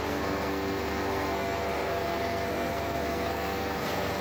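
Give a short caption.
Cable granulator machine running, crushing and separating waste cable: a steady loud mechanical drone with several humming tones over a noisy rush.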